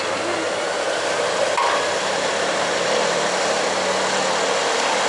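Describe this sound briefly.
Electric rack-railway trainset of the Tramway du Mont Blanc running away uphill: a steady running noise with a few sharp metallic clanks, about four in all.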